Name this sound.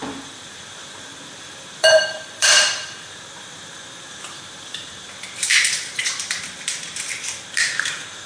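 water tap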